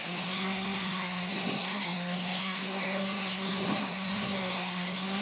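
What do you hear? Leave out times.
Gasoline chainsaw cutting through a felled tree trunk.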